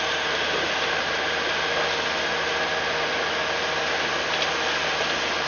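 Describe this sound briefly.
Bucket wheel excavator running steadily: a constant machine drone with several held tones and an even mechanical noise that does not change in level.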